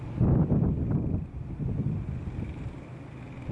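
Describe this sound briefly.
Wind buffeting the microphone in a steady low rumble.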